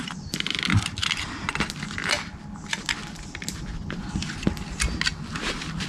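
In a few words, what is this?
wood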